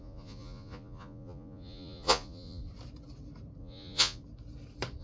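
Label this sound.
laptop handling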